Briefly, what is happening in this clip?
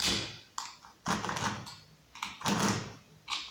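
Husqvarna chainsaw chain pulled along the guide bar by hand in short repeated strokes.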